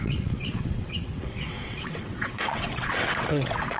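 Low outdoor background noise with faint voices, a brief voice fragment near the end, and three short high pips in the first second.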